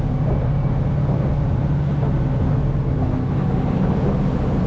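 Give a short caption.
Boat's engine running steadily at speed, a constant low drone, with wind and water noise from the hull, heard from inside the cabin.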